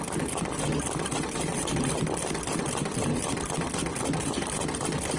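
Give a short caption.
Straight-stitch domestic sewing machine running fast for free-motion embroidery, a rapid even chatter of stitches.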